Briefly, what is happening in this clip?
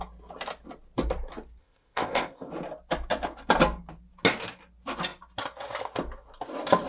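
Hard plastic parts of a toy doll-sized refrigerator clicking, clattering and rubbing as its grates, doors and back are pulled off and handled by hand.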